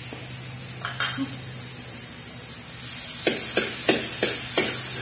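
Minced garlic sizzling in hot oil in a metal wok, the sizzle growing louder about three seconds in. A metal spatula scrapes and clinks against the wok several times in quick succession near the end as the garlic is stirred.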